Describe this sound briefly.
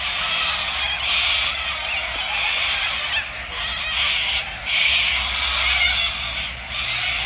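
A large flock of corellas screeching and squawking without a break, many harsh calls overlapping.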